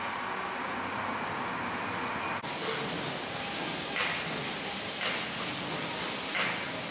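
Steady mechanical din of greenhouse bench-transport machinery. About two and a half seconds in it gives way to the running of an automated pot-handling machine, with repeated short high hisses as its gripper works.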